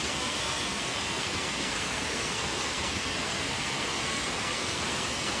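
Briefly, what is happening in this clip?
Steady, even rush of a small waterfall pouring over a concrete weir.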